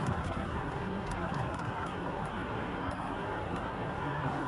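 Steady engine hum and tyre noise of a car cruising along a multi-lane road, heard from inside the cabin.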